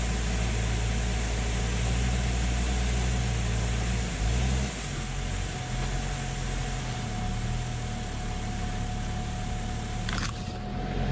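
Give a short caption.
Toyota Land Cruiser HZJ73's 1HZ inline-six diesel running at low revs as it crawls a rough trail, its note dipping and changing pitch briefly a few times.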